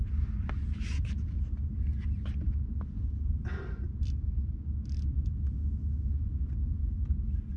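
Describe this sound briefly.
Boat engine running steadily, a low rumble, with scattered short clicks and brief rustles over it.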